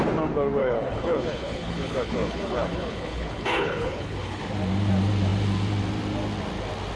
:jaramanah: :at the concrete skeleton: - ten
Syria, October 2008